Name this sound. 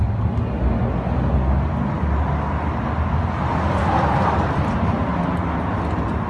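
traffic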